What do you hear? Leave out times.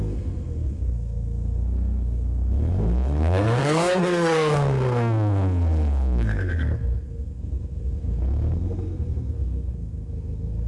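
A Nissan 200SX's HKS aftermarket exhaust, heard loud at the tailpipe.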